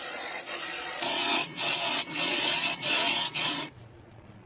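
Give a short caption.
A wooden blank spinning on a wood lathe while a turning tool cuts it, making a steady scraping hiss.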